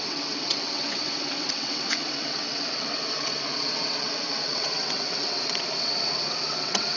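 Distant emergency siren wailing faintly, its pitch sliding down and then climbing again near the end, over a steady background hiss.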